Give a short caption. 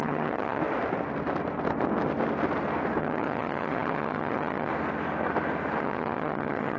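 Motorcycle engine running at cruising speed on a city street, with wind rush and road noise on the camera's microphone.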